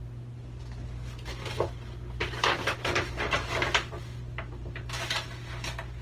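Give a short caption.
Paper pages of a picture book being turned and handled, rustling and flapping in several short bursts, over a faint steady low hum.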